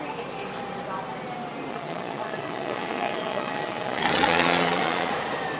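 Double-decker tour bus engine running as the bus passes close by and pulls away. A louder rushing noise comes in about four seconds in.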